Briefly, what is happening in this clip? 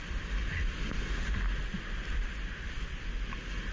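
Whitewater rapids rushing and splashing around a kayak running through them, over a heavy, uneven rumble of water and wind buffeting the microphone.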